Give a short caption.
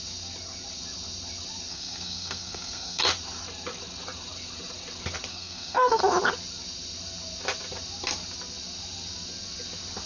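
Small sharp clicks and taps of tweezers and a soldering iron against a connector and a metal bench vise while wires are soldered to the connector pins, over a steady high hiss.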